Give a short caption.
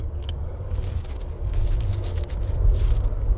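Brass cartridges clicking and clinking against each other and the open cylinder of a Chiappa Rhino .357 Magnum revolver as it is reloaded by hand, in many small separate clicks.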